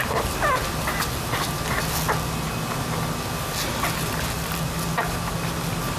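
Newborn Dachshund–Jack Russell puppy giving one faint short squeak a little under half a second in, with soft scattered clicks as the puppies nuzzle against their mother.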